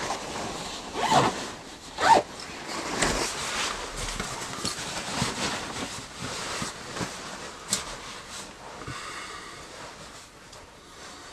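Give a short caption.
Sleeping bag being handled and zipped.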